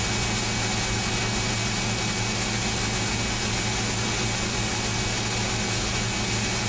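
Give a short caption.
Steady, loud hiss with a low hum and a few faint steady whining tones, unchanging throughout, like a running fan or motor.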